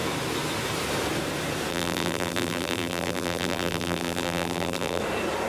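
Belt-driven gauze bandage bleaching machine running: an electric motor turns the works through V-belts and pulleys, a steady loud mechanical rumble with a faint high whine over it.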